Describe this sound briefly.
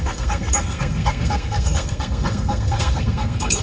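A dog panting steadily.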